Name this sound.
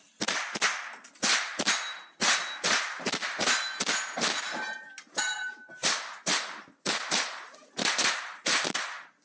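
rifle gunshots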